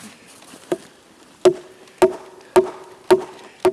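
Heavy blows pounding a black ash log, striking it to loosen its growth rings into splints for pack basket weavers. One blow about a second in, then five more about every half second, each with a brief ring.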